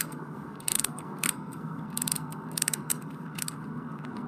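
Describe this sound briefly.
Vintage Snap-on GM-70M ratchet, not yet greased and not fully reassembled, clicking as a socket on it is turned by hand. The clicks come in short runs of rapid pawl clicks, over a steady low hum.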